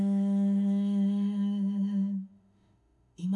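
A man's voice holding one long sung note at a steady pitch, which stops about two and a half seconds in. A short second note begins near the end.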